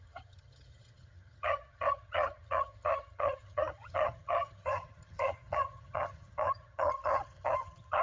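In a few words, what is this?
beagle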